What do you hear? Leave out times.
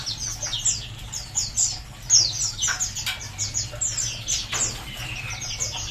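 A colony of munias (emprit) in an aviary chirping constantly: many short, high, down-slurred calls from many birds overlapping without a break.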